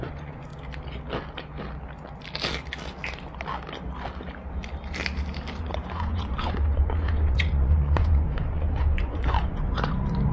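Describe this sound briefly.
Close-up crunching and chewing of crispy battered fried chicken, with many sharp, irregular crackles as the crust is bitten and torn.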